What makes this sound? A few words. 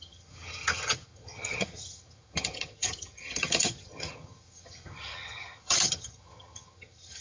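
car keys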